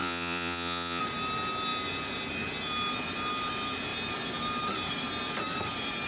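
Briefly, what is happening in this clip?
Integy T3 1:10 scale wireless Mega Winch's small electric motor and gearbox whining steadily as it reels in its cable under load, hoisting three RC crawler tires on metal rims chained together.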